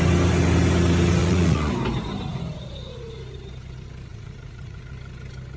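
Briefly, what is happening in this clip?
Nissan Patrol Y61 4x4 engine revving hard under load as the truck is pulled out of deep mud on a tow strap, the revs rising and falling.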